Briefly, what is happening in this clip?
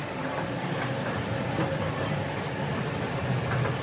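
Escalator running: a steady mechanical rumble with light clicking, heard from on the moving steps.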